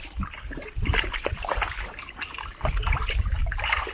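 Feet squelching and sloshing through wet mud and shallow muddy water, with small splashes and wet smacks.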